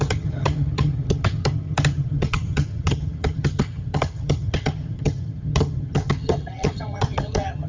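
Knife blade striking a wooden chopping board again and again as pork is cut, in sharp, irregular knocks about two or three a second.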